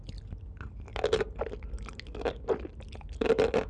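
Chewing and biting of enoki mushrooms coated in spicy black bean sauce: wet, crunchy chews in separate bursts, loudest about three and a half seconds in.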